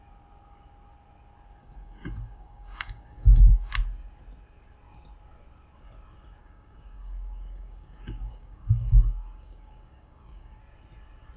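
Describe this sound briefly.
Computer mouse clicking now and then while a CAD sketch is drawn.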